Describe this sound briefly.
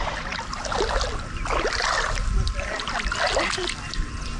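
River water sloshing and splashing, with small irregular splashes and trickles.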